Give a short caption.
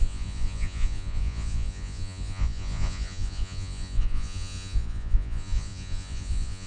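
Shimano FX spinning reel being cranked steadily to wind in line, a continuous pulsing whir and clicking of its gears, with a faint steady high whine, over a low rumble.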